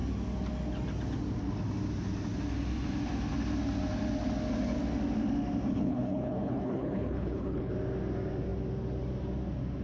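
Small municipal street-sweeper vehicle running close by: a steady engine drone with a held whining tone, loudest as it passes right beside the microphone about midway.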